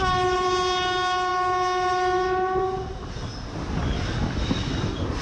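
Locomotive horn sounding one long steady blast of about three seconds, heard from a carriage of the moving train, over the continuous rumble and clatter of the coaches' wheels on the track.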